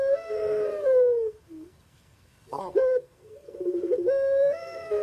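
Female puter pelung collared dove cooing: two long drawn-out coos, each held and then sliding down in pitch, separated by short sharp notes. The second coo opens with a buzzy, pulsing note before the long held part.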